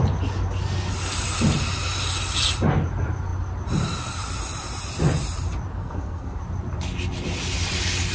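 A person blowing hard through a drinking straw in three long hissing blows, each about a second and a half, with short breaths between them, chasing wet ink across paper.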